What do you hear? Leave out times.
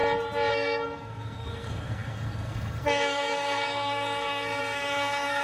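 WDP-4D diesel locomotive horn.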